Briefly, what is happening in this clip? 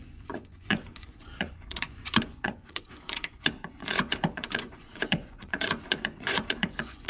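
Hand ratchet wrench clicking as the rear shock's mounting bolts are run in and tightened.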